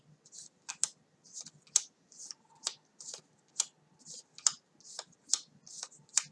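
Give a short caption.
A new deck of Unbound Leaves playing cards handled one card at a time, each card flicked off the deck and laid down.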